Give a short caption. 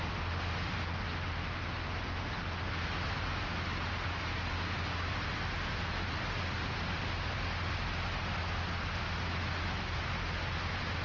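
Steady drone of a Cessna 140A's piston engine and propeller with rushing air noise, as heard in the cabin in level flight. The engine has a newly installed cylinder that is being broken in.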